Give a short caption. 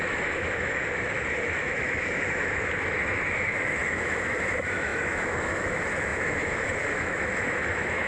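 Steady rushing water.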